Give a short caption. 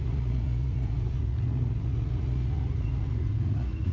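Honda Pioneer 1000 side-by-side's parallel-twin engine, fitted with an aftermarket HMF exhaust, running under load up a rocky trail, heard from inside the cab. The engine note rises and falls with the throttle, with occasional knocks and rattles as the machine goes over rocks.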